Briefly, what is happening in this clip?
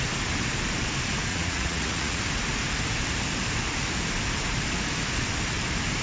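A cascade waterfall: water rushing down over stepped rock slabs in a steady, unbroken rush.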